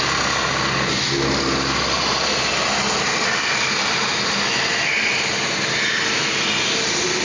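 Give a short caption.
CNC metal-spinning lathe forming a 1/8-inch aluminum blank with a forming roller.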